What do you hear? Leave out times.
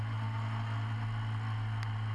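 Short course off-road kart's Briggs & Stratton engine heard from onboard, running hard under racing throttle.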